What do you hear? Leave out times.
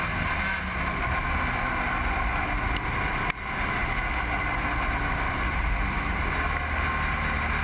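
Mitsubishi Lancer Evolution VIII's turbocharged four-cylinder running hard at track speed, its note climbing and dropping several times with throttle and gear changes, under heavy wind and road noise at the low bumper-mounted camera.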